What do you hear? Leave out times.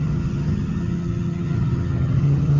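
Car engines revving and accelerating hard along a street. Engine pitch climbs in long pulls, drops at a gear change and climbs again.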